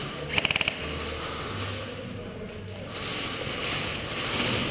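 A gun in an indoor skirmish game firing a quick full-auto burst of about half a dozen shots a little over half a second in, over a steady hiss.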